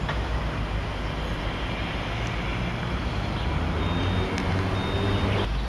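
Steady low rumble of outdoor background noise like distant traffic, with a few short high peeps around the middle.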